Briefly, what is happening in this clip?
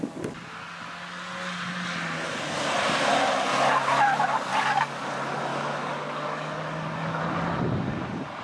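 Small hatchback autoslalom cars driven hard between cones on tarmac: engines revving up and down through the gears, with tyres squealing and skidding in the tight turns. The sound changes abruptly a few times as it cuts from one car to the next.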